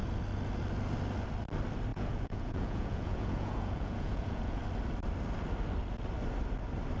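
Ducati motorcycle cruising at a steady speed, its engine running evenly under a constant rush of wind on the helmet microphone.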